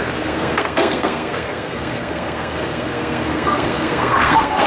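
Several 1/10-scale electric RC touring cars racing on an indoor carpet track: high motor whine rising and falling as they accelerate and brake, over steady tyre and hall noise. A few sharp knocks about a second in and again near the end.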